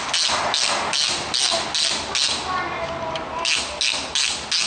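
Hand socket ratchet clicking in quick back-and-forth strokes, about two and a half a second with a short pause midway. It is running connecting-rod big-end cap bolts up snug, evenly, before they are torqued.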